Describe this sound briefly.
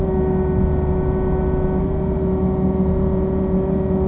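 Mini excavator engine running steadily, heard from inside the cab, with a constant whine over a low drone.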